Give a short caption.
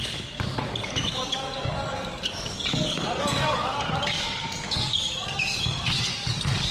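A basketball bouncing on a hardwood court again and again in a large, echoing sports hall, with players' voices calling and a few short high squeaks.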